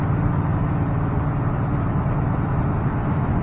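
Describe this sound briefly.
Chevrolet pickup truck cruising at a steady highway speed, heard from inside the cab: a steady low engine and exhaust drone mixed with road and wind noise.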